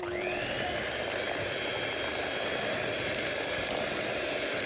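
Electric hand mixer running steadily, its beaters whisking cupcake batter of creamed butter, sugar, egg and milk in a bowl.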